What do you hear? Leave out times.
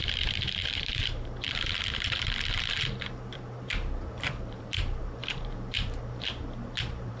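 Custom Moment 60% mechanical keyboard with lubed Butter Brown switches, a half-aluminium plate and GMK Striker keycaps, typed on fast in four dense bursts with short pauses between them.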